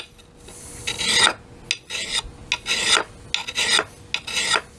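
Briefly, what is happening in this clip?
Oiled sharpening stone rubbing along an axe's edge in about five short rasping strokes, with a few sharp clicks between them: honing out the last of the wire edge on the axe's softer steel.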